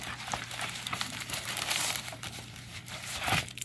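Cardboard mailer being opened by hand: irregular crinkling, crackling and tearing of cardboard and packaging, dying down near the end.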